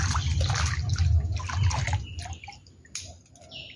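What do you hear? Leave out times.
Water sloshing and splashing in irregular bursts as a person wades waist-deep through floodwater and pulls a fishing net through it.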